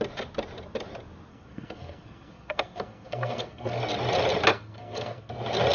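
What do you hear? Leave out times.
Singer Heavy Duty Classic sewing machine test-stitching through fabric after its hook and needle timing were reset.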